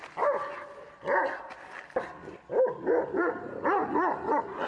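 Kangal shepherd dog barking repeatedly at wolves, a string of short barks that come quicker toward the end.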